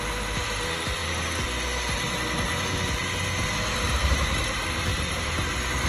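Handheld electric power tool running steadily with a whine, typical of a rotary polisher or sander working on a boat's gel coat.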